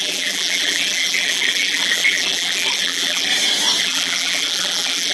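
Early-morning outdoor chorus: a steady high insect drone with many birds chirping over it in quick, short calls.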